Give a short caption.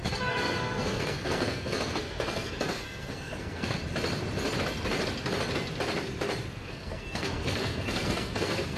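Empty coal hopper cars of a long freight train rolling past close by, their wheels clacking steadily over the rail joints.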